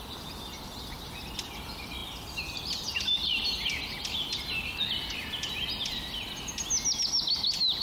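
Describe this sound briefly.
Songbirds chirping and singing.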